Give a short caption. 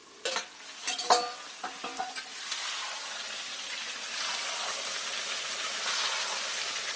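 Chicken and potato curry sizzling in a steel wok while a metal spatula scrapes and clinks against the pan.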